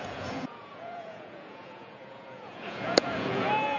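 Ballpark crowd noise with scattered fan shouts, then about three seconds in a single sharp pop of a pitched baseball smacking into the catcher's mitt, after which the crowd noise swells.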